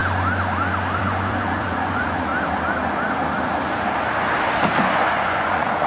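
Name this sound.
fire engine siren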